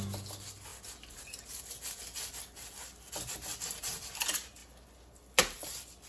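Fillet knife cutting through a whiting along its backbone on a plastic cutting board: faint rubbing, rasping strokes, with a few sharper taps of the blade, the loudest about five and a half seconds in.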